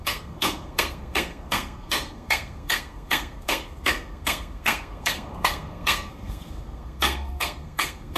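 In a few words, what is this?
ice chipping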